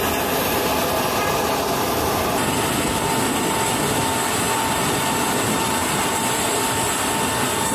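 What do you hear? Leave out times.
Loud steady flight-line noise from running aircraft and ground equipment.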